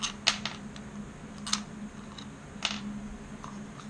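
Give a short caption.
Small metal tools and parts clicking and clinking against a wooden workbench as they are handled.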